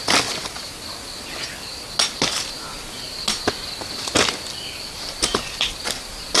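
Scattered sharp snaps and cracks, about nine of them, as a banana plant's soft stem is broken apart and cut with a machete, over a faint steady high insect drone.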